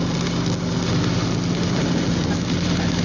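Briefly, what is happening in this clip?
Electric arc welding: the arc crackles and sizzles steadily.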